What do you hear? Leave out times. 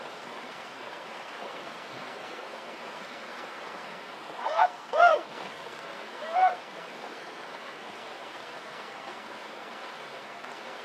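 River water running steadily over rocks.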